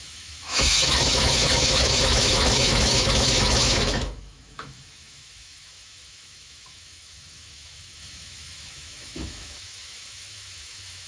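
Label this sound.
compressed air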